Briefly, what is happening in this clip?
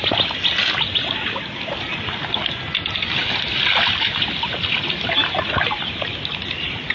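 Irregular small splashes and trickling water as a collapsible mesh fish trap is lifted, shaken and set back in shallow pond water.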